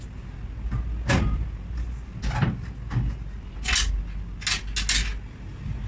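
Knocks and bumps of a cabinet being assembled as its frame and panels are handled and fitted: about seven sharp knocks, irregularly spaced, the loudest about a second in and about four seconds in.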